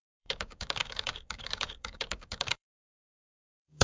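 Computer keyboard typing: a rapid run of key clicks lasting about two seconds, starting about half a second in.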